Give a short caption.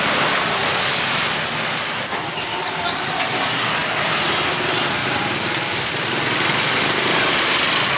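Street traffic ambience: motorbike and car engines passing in a steady wash of noise.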